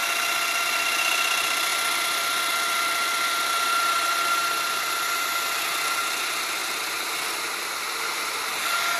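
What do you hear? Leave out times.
Festool DF 700 Domino joiner running with a steady high whine over a hiss.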